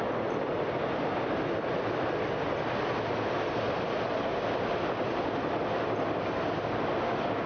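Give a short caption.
Freight train of autorack cars rolling past, a steady rumble of wheels on rail.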